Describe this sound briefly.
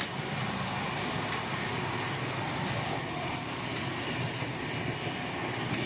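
Indian express passenger train running at speed, heard from inside the coach vestibule: a steady rumble and rush of wheels on rail with clickety-clack.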